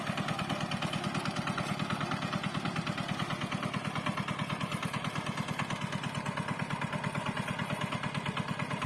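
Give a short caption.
Single-cylinder Changfa diesel engine of a bhutbhuti motor van running steadily, with a fast, even chug of firing pulses.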